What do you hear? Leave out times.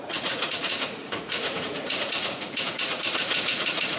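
Rapid typing on a keyboard in three long runs of quick key clicks.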